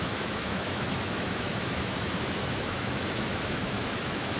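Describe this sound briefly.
Wide, low waterfall spilling in several strands over a long rock ledge into a pool, a steady, even rush of falling water with the flow somewhat low.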